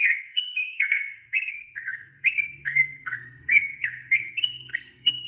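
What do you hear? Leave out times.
Yellow-vented bulbul (trucukan), a female according to the uploader, singing in two long runs of quick, bubbly, repeated notes.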